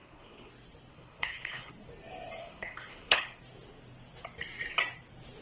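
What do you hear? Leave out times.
Metal spoon stirring sticky, syrup-coated watermelon rind pieces in a glass bowl, with irregular sharp clinks as it knocks against the glass.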